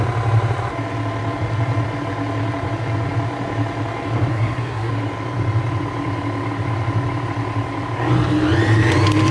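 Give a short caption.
KitchenAid Artisan stand mixer running on low, its flat beater turning dough in the steel bowl with a steady motor hum.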